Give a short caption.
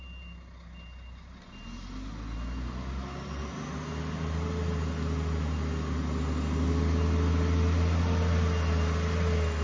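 Truck engine working hard under load, building up.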